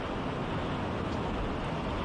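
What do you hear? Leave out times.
Ocean surf breaking and washing up the sand at the water's edge, a steady rush with gusts of wind buffeting the microphone.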